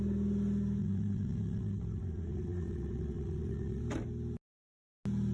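Volkswagen Beetle engine running steadily through a new exhaust, giving a deep, even exhaust note. A brief click comes about two thirds in, and the sound cuts out for under a second shortly after.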